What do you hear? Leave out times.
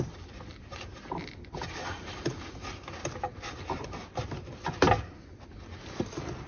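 Scattered light clicks, taps and handling noises of hand work on old fuel injectors being pulled out of the fuel rail.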